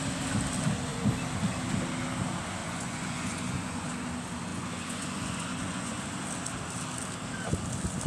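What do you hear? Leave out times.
John Deere 6250R tractor driving past over maize stubble pulling a trailer, its engine running with a steady drone.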